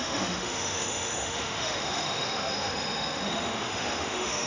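Passenger train arriving slowly at the platform, its steel wheels squealing on the rails with several thin high tones over a steady rumble.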